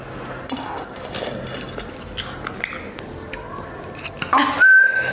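Soft, wet mouth sounds of someone chewing Maggi noodles, with small clicks. About four and a half seconds in comes a loud, short cry with a held high note, a reaction to the burning heat of very spicy food.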